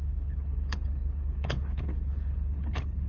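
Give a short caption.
Cat C15 diesel of a Peterbilt 389 semi idling steadily.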